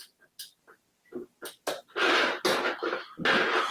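A few faint clicks from working a laptop's mouse, then two louder breaths about two and three and a half seconds in.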